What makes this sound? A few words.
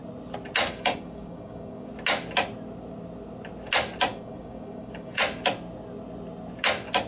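piezo igniter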